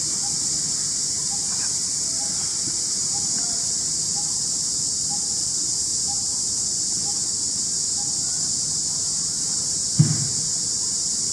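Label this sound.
insects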